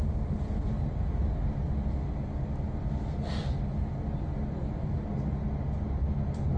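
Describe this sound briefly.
Elizabeth line Class 345 train running through a tunnel, heard from inside the carriage.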